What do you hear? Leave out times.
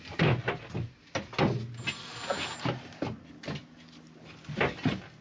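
Knocks and clatter of tools and timber being handled.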